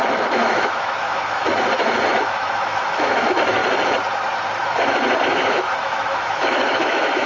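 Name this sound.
drill press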